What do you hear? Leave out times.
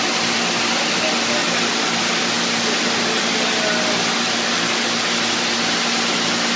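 Steady hum and hiss of running machinery: a constant low tone under an even noise that does not change.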